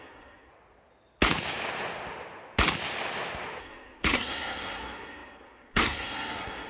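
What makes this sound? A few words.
rifle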